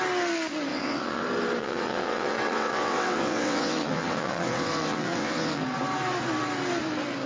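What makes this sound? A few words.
race car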